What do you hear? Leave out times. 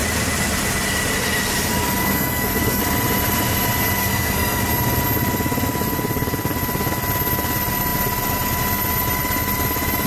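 Aircraft carrier flight-deck noise: aircraft turbine engines running, a steady rumble with high steady whines.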